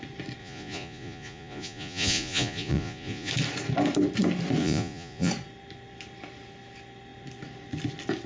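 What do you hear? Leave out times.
Plastic shrink wrap on a cardboard card box crinkling and tearing as it is cut with scissors and peeled away.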